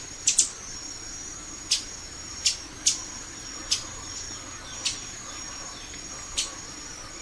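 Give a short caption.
Forest ambience.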